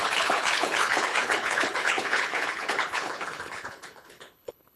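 Audience applauding: dense, many-handed clapping that fades away about four seconds in.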